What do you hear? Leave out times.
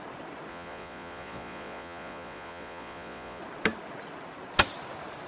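A machete chopping into wood to rough out a canoe paddle.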